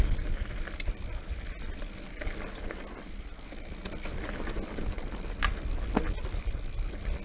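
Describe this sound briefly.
Wind buffeting the camera microphone as a rumble, over tyre noise and scattered clicks and rattles from an Orbea Rallon enduro mountain bike riding down a rough singletrack.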